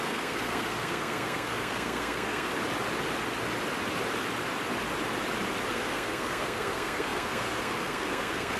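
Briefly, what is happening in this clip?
Steady rushing of a mountain stream, an even hiss that does not change.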